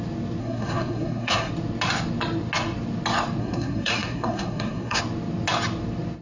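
Metal spoon scraping and clinking against a ceramic bowl while stirring dry gram flour and spices: about a dozen irregular strokes over a steady low hum, stopping abruptly about two-thirds of the way through.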